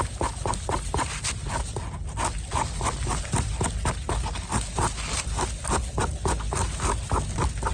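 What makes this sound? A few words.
knife scraping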